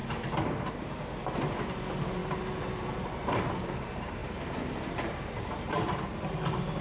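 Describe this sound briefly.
Long-reach excavator's diesel engine running steadily, with a hydraulic whine that comes and goes as the boom and bucket move. Irregular clanks and knocks from the steel bucket digging and scraping in rocky mud.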